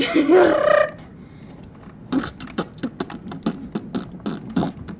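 A person's short, breathy vocal noise, then computer keyboard typing: a run of quick key clicks, several a second, starting about two seconds in.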